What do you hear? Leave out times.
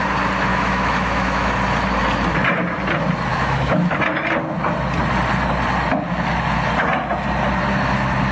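Hydraulic excavator's diesel engine running steadily under load while its bucket crushes a wood-framed structure. Repeated cracks and crunches of splintering wood and breaking panels are heard throughout.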